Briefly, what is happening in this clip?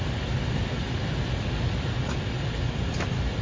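Steady cabin noise inside an Embraer 190 airliner.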